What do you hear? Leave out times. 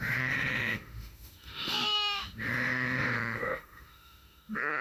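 Flock of sheep, ewes with young lambs, bleating: about a dozen separate calls, some high-pitched and some deeper, overlapping at times.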